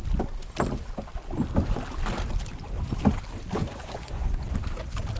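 Wind rumbling on the microphone aboard a small boat, with irregular knocks from the boat throughout.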